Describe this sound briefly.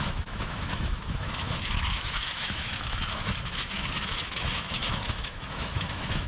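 Gale-force wind buffeting the tent, with a heavy low rumble of wind on the microphone and crackling as the fabric is shaken.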